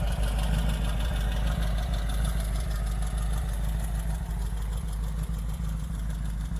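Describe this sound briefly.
Air-cooled 1,848 cc stroker VW flat-four with Weber carburetors and Cherry Bomb exhaust idling steadily.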